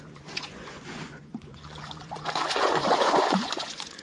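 Water splashing as a small hooked cutthroat trout is brought in at the surface, loudest in a burst about three seconds in.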